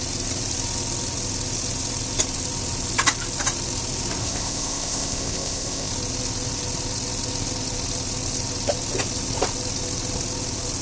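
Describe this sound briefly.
Chicken gravy sizzling steadily in an aluminium pot on a gas stove.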